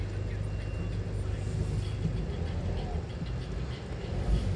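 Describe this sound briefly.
Car engine heard from inside the cabin, idling in stationary traffic.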